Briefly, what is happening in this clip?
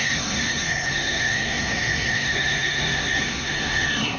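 Hi-rail truck's guide-wheel lift pump whining as the rail wheels are raised to take the truck off the track.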